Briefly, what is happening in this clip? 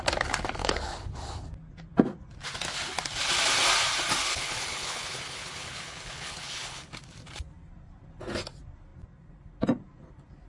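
Plastic rice bag crinkling as it is handled and opened.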